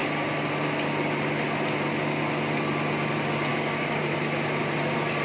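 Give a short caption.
Small rice milling plant running, driven by its 45 kW electric motor through a flat belt: a loud, steady machine hum and rattle with steady tones, freshly started and up to speed.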